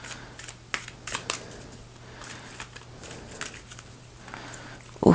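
Tarot deck being shuffled by hand: faint, irregular soft snaps and flicks of the cards.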